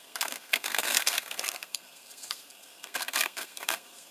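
Small plastic X-wing toy parts and their clear plastic blister tray being handled: crinkling and clicking in two bouts, one lasting over a second and another about three seconds in.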